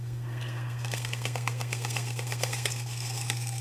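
Perlite granules being dropped by hand into a glass jar, many small light irregular clicks and crunches, over a steady low hum.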